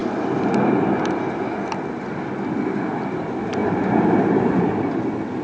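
Four-engined Airbus A340 jetliner climbing out after takeoff, its engines a steady rumble that swells slightly about three and a half seconds in.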